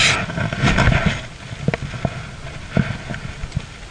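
Handling noise on a body-worn camera's microphone: rustling and brushing against it, with a loud knock about a second in and scattered clicks and knocks after.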